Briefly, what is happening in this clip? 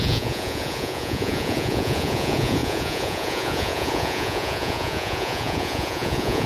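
Waves washing on a sandy beach.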